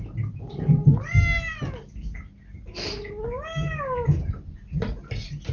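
Young Persian-Ragdoll cross cat meowing twice, each meow rising and then falling in pitch, with a short sharp click between them. The kitten is hungry, kept from food overnight before surgery.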